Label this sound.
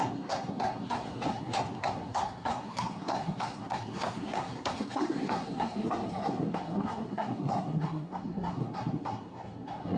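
horse hooves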